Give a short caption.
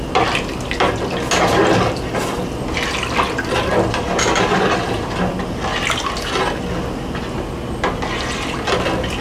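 A spoon stirring a milky liquid with browned sausage in a large stainless steel pot: irregular sloshing and splashing, with small clicks of the utensil against the metal.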